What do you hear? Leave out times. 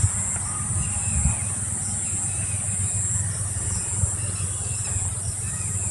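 Rural field ambience: a steady high-pitched insect drone with a faint pulsing beat, scattered small bird chirps and a low rumble of wind on the microphone.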